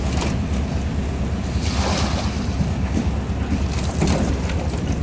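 Wind buffeting the microphone: a steady low rumble, with louder gusts of hiss about one and a half seconds in and again about four seconds in.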